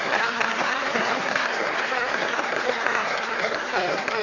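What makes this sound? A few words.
applause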